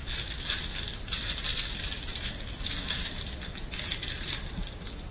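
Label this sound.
plastic bag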